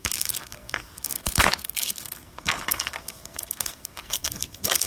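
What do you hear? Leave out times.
Outer wrapping of a golden Mini Brands capsule ball being torn and peeled off by hand: irregular crinkling and sharp clicks.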